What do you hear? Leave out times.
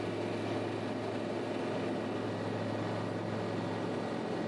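Tecnam P96 Golf ultralight's piston engine and propeller at takeoff power, a loud, steady drone heard from inside the cockpit through the takeoff roll and the lift-off into the climb.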